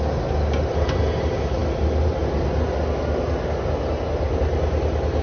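Steady low hum and noise of a busy exhibition hall, with two faint clicks about half a second in.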